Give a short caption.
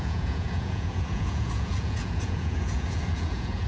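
Double-stack intermodal freight cars rolling past, a steady low rumble of steel wheels on rail.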